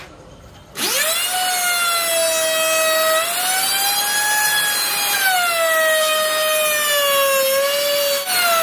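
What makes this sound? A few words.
power tool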